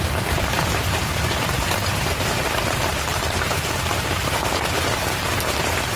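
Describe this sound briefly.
Heavy rain falling steadily: a constant hiss of rain on the water and ground, dotted with many sharp, close drop hits.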